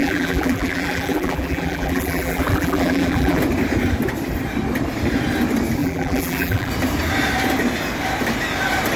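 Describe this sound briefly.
Double-stack intermodal freight train rolling past at close range, a steady heavy rumble of wheels on the rails.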